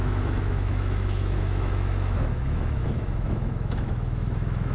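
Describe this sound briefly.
An engine running steadily, its low hum shifting in pitch a few times, with a rough rushing noise over it.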